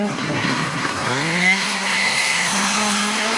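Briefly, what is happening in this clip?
Rally cars at full throttle on a gravel stage, one after another: engines revving high and dropping sharply with each gear change and lift. The sound cuts abruptly between passes several times.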